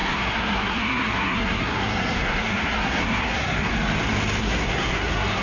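Steady road traffic noise, swelling a little about three and a half seconds in.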